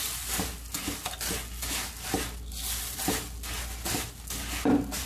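Puffed rice poured into a pan of melted jaggery and ghee and stirred with a wooden spatula: a rush of rustling grains at the start, then a run of irregular scrapes and rustles as the spatula turns the rice, the sharpest one near the end.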